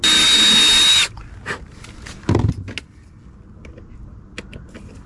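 Cordless drill running for about a second with a steady high whine, boring a pilot hole into a fiberglass cabin side. About two and a half seconds in comes a single short thump.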